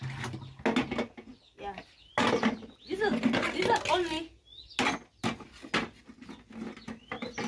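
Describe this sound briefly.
Metal dishes and cups clinking and clattering as they are stacked into a metal cooking pot (sufuria), with a woman talking over it.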